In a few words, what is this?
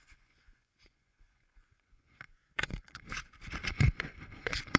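skis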